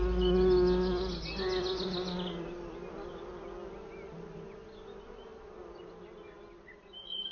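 An insect buzzing, fading out over about three seconds. Near the end, high chirping tones start.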